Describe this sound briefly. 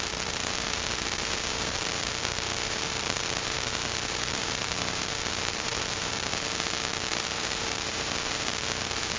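Steady hiss with a constant hum tone underneath: the empty audio track of a silent 8mm home movie transferred to DVD.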